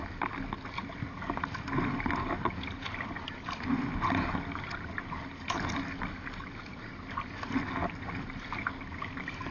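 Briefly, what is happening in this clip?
Paddle strokes splashing and water washing along the hull of a paddled race boat on a creek.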